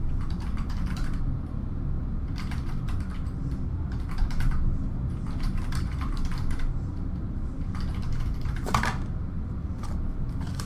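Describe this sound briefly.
Typing on a computer keyboard: irregular, scattered key clicks over a steady low room hum.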